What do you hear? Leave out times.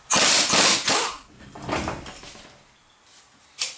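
Pneumatic impact wrench hammering lug nuts loose off a truck's front wheel in short bursts.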